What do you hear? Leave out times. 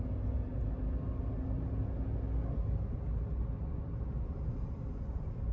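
Maruti Suzuki Jimny's 1.5-litre four-cylinder petrol engine running while the car drives on, heard inside the cabin along with steady road and tyre rumble.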